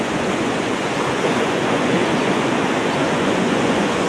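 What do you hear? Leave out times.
Sea surf washing against a rocky shore.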